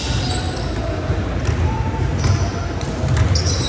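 Basketball bouncing on a hardwood gym floor during a game, with repeated low thumps and scattered sharp knocks in a large gymnasium.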